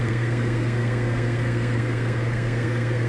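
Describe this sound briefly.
Diamond DA40's engine and propeller droning steadily in cruise flight, heard inside the cabin as a strong low hum under an even rushing noise.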